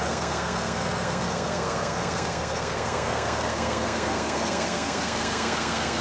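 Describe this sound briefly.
1975 Jelcz 021 articulated bus's diesel engine idling steadily with the bus standing still.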